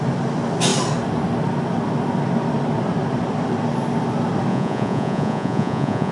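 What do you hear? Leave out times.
Interior running noise of a JR Keiyo Line commuter train in motion: a steady rumble of wheels on rail heard inside the passenger car.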